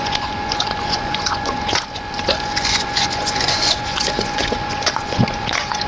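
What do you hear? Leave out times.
Dog biting and chewing a piece of apple held in a hand: irregular small crunches and wet clicks of the teeth on the fruit.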